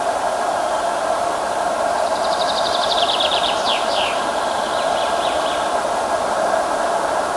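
A steady, even background rush. About two seconds in, a songbird sings one phrase: a fast trill that steps down in pitch and ends in two quick sweeps, followed by a few faint notes.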